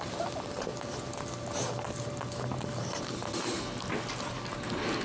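Maltese mother dog licking her newborn puppy clean, with irregular wet tongue clicks and smacks.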